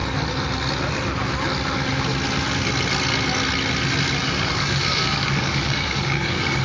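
Engines of fishing boats running steadily at speed as they pass close by, with the voices of a watching crowd.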